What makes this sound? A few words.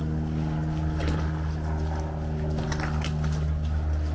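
engine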